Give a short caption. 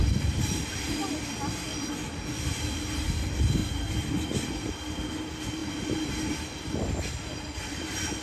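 Sydney Trains double-deck electric trains running on the tracks below.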